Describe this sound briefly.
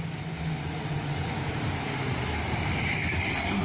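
A car driving past close by.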